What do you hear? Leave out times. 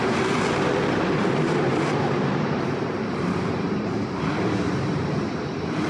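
Monster truck engines (supercharged V8s) running and revving as several trucks drive around a dirt arena, the pitch rising and falling, with louder revs several times.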